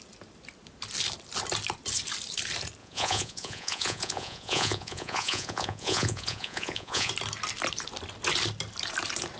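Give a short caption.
A hand squeezing and squishing a bowl of green clear slime packed with small beads: a quick, irregular string of wet squelches and clicky pops.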